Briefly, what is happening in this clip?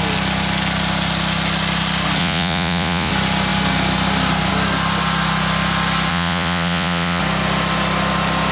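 A small engine running steadily at a constant speed, with a strong low hum that does not change.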